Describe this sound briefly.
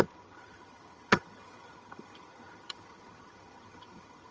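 Computer mouse clicking now and then.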